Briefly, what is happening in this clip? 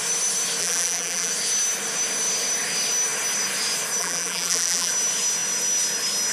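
Aérospatiale AS-330 Puma helicopter's twin turboshaft engines and rotors running on the ground: a steady high turbine whine over rotor noise.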